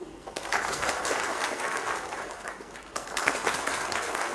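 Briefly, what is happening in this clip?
An audience clapping, its loudness swelling and falling as the crowd follows a raised or lowered hand.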